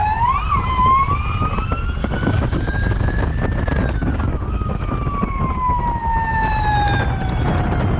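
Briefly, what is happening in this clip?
Audi e-tron FE06 Formula E car's electric powertrain whining.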